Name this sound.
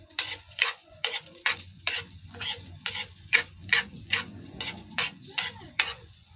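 spoon in pan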